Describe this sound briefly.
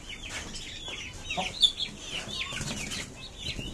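A group of chicks peeping continuously: many short, falling chirps overlap all through, with a few brief scuffling noises among them.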